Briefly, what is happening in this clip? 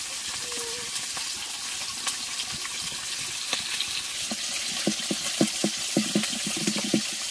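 Running water, a steady hiss.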